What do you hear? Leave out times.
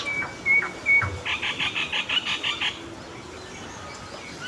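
A small animal calling faintly: a few short whistled notes.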